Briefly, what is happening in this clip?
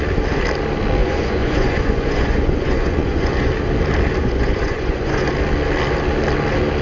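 Quicksilver ultralight's engine and pusher propeller running steadily at cruise power in low flight, a constant drone.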